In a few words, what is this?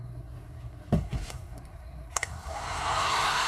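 heat gun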